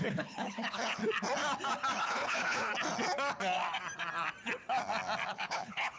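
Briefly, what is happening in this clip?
A man laughing loudly in rapid, repeated bursts.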